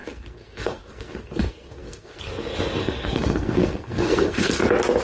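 Hands handling a Funko Pop's packaging: a couple of soft knocks, then rustling and crinkling of wrapping that grows louder near the end as it is being opened.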